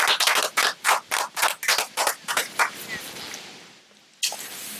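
A few people clapping, the claps thinning out and dying away about three seconds in. The sound then cuts out briefly and comes back as a faint hiss.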